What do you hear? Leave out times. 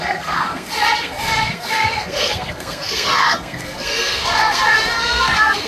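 Middle school cheerleaders shouting a cheer in unison, high girls' voices in rhythmic call bursts.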